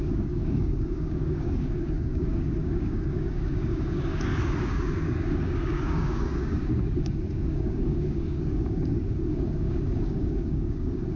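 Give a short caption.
Steady low wind rumble buffeting a bicycle-mounted action camera's microphone while riding at about 25 km/h. The tyre hiss of passing cars swells and fades a few times.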